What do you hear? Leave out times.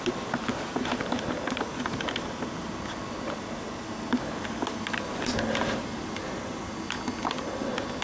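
Irregular small clicks and taps, spaced unevenly.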